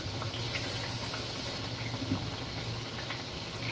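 Medu vadas frying in hot oil in a steel kadhai: a steady sizzle with small scattered crackles, over a low steady hum.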